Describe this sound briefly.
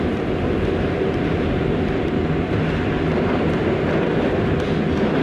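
R188 subway train running at speed through a tunnel: a steady rumble of steel wheels on the rails.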